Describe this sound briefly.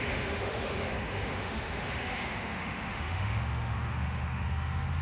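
Road traffic: a steady low vehicle engine hum with a wash of road noise.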